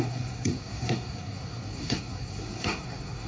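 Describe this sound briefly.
Knife slicing through peeled dragon fruit.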